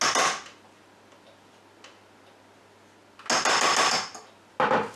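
A spatula scraping and knocking against the stainless-steel mixing bowl of a food processor as batter is scraped out, in short clattering bursts: one near the start, a longer cluster about three and a half seconds in, and another near the end.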